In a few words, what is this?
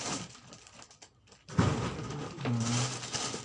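plastic wrapping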